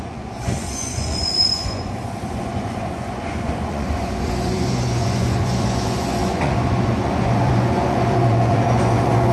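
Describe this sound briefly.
Kumamoto Electric Railway 6000-series electric train pulling into a station and stopping, growing louder as it nears, with a steady electrical hum and a few brief high wheel squeals.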